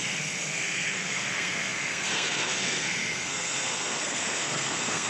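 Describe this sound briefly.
Steady hissing din of a metal fabrication workshop.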